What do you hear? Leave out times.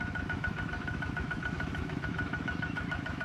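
Single-cylinder diesel engine of a walk-behind two-wheel tractor (Kubota ZT140) running steadily under load while it pulls a plough through turf, with a fast, even beat of firing strokes.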